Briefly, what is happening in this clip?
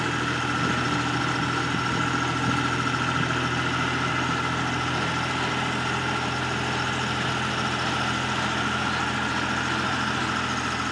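Compact diesel tractor running steadily at working speed while pulling a rotary cutter through weeds.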